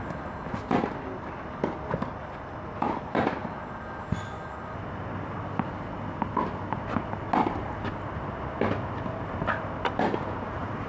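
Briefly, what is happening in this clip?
Tennis balls struck by rackets and bouncing during a rally.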